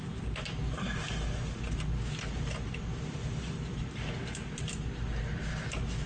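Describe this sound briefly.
Scattered light metallic clicks and clinks of a hand wrench being fitted to and worked on a bolt under a truck's engine, over a steady low hum.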